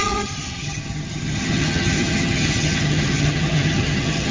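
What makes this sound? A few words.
train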